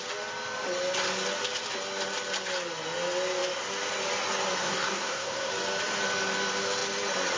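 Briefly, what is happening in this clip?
A Vax Energise Pulse Pet 750 W bagless upright vacuum cleaner running steadily as it is pushed back and forth over carpet. Its motor note wavers a little as the machine moves.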